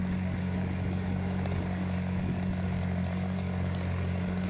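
RC airplane's engine and propeller running at a steady, constant pitch, heard up close from a camera mounted on the plane.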